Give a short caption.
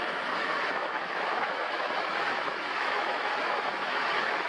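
ATV riding along with its engine running steadily, mixed with a constant rush of wind over the camera's microphone.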